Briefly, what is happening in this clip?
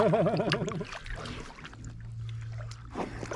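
River water sloshing and lapping around a camera held at the surface.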